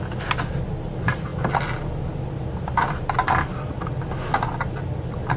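Handling noise: scattered light clicks and taps as fingers move over a camera and a diecast model car, about eight in all at uneven spacing over a low hum.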